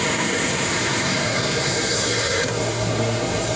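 CNC milling machine's carbide end mill cutting aluminum under coolant spray: a steady whine of several tones over a hiss. About two and a half seconds in, the higher whine drops away and the hiss shifts.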